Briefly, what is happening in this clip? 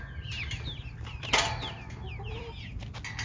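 A flock of chickens clucking, a stream of short calls throughout, with several sharp knocks or clicks in between.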